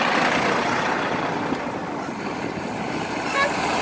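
Steady vehicle and road noise passing close by a dump truck, swelling as the truck comes alongside and then holding level.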